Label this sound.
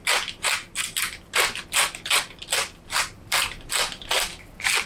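spice mill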